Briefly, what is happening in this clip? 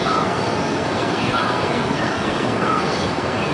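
Several small birds chirping over a steady rushing background noise.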